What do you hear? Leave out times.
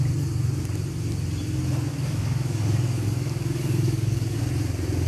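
A motor vehicle engine running steadily at idle: an even, low hum with no change in pitch.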